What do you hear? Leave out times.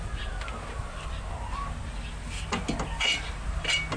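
Metal-on-metal clinks and taps of hand tools and fittings against truck engine parts as a mechanic works by hand. Two scattered clusters of short clicks, several ringing briefly.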